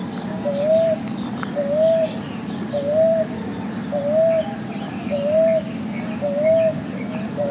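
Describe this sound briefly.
Common ground dove calling.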